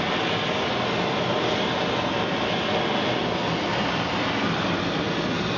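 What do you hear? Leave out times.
Propane torch burning steadily, a constant, very noisy rush of flame as it heats a copper boiler for silver soldering.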